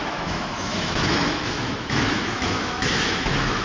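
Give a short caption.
Kickboxing gloves striking during sparring.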